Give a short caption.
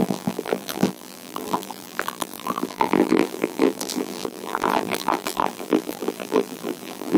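A person biting and chewing chalk with Uzbek clay.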